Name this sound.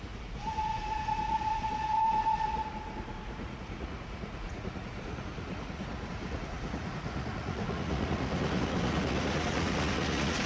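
steam locomotive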